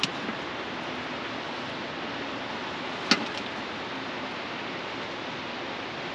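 Steady rushing noise, with two short sharp clicks: a light one just after the start and a louder one about three seconds in.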